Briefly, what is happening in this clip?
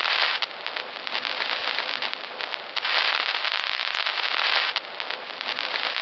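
Vintage film-soundtrack crackle: a steady hiss with scattered clicks and pops and a faint steady hum, as heard under an old film countdown leader. It starts abruptly.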